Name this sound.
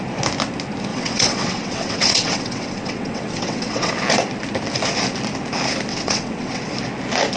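plastic wrap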